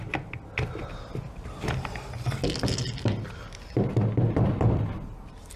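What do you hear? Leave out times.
Red plastic housing halves of a Milwaukee impact driver being handled, lifted off and pressed back together, with irregular clicks, clacks and knocks.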